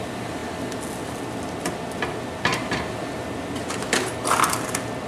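A few light clicks and scrapes of a metal fork against a large hand-forged steel frying pan as a tortilla is laid in, with a short louder cluster of them about four seconds in, over a steady background hum.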